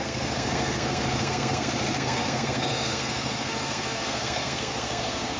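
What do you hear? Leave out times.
Homemade band sawmill running steadily, its band blade ripping through a teak log to slice off boards.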